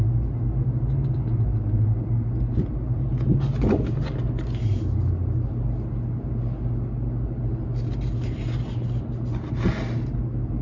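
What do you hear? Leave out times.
Hands handling a vinyl record's paper inner sleeve and printed inserts: intermittent paper rustling and sliding with a few light taps, over a steady low hum.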